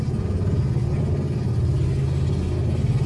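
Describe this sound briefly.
Engines of stock half-ton demolition derby pickup trucks running and revving, a steady low rumble that rises and falls in pitch.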